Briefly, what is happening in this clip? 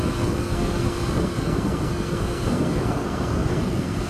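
Honda CBR954RR Fireblade's inline-four engine running steadily at motorway cruising speed, under a dense rumble of wind noise on the microphone, with one steady hum held throughout.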